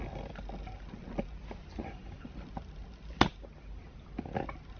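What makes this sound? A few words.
human voice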